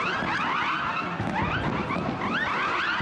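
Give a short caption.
Fireworks display.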